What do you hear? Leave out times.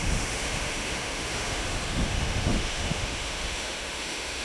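Big lake waves breaking and washing over a rocky shore, with strong wind buffeting the microphone in gusts.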